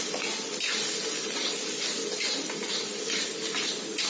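Long metal spatula stirring and scraping in a stainless steel wok, a series of scraping strokes over the steady sizzle of the cooking food.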